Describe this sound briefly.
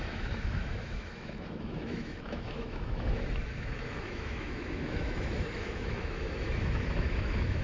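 YT Jeffsy mountain bike riding a rough dirt trail: steady wind noise on the microphone over tyre rumble, with scattered knocks and rattles from the bike over rocks.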